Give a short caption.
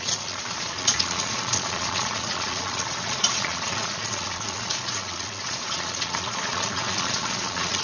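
Chicken and potato stew simmering uncovered in a stainless steel pan, a steady bubbling hiss as the liquid reduces. A few light clicks of a utensil against the pan.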